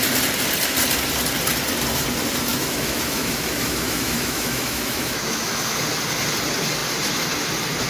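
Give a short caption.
0 gauge tinplate model train running over tinplate track: a steady rolling rattle and clatter of wheels and cars.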